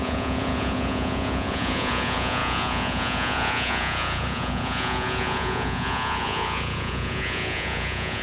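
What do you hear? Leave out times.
Small stationary engine running a forage chopper steadily as dry corn stalks are fed in to be chopped for silage.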